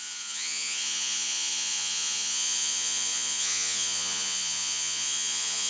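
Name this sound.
cordless drill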